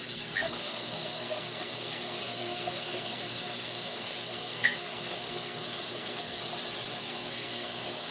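Kitchen tap running steadily, cold water pouring over boiled potatoes as they are peeled, with a couple of faint clicks from the handling.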